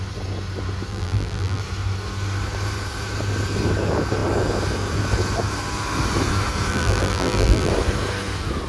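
Class 143 Pacer diesel multiple unit pulling away and passing close by: a steady diesel engine drone, with a rumble from the wheels on the rails building from about three and a half seconds in as the train draws alongside.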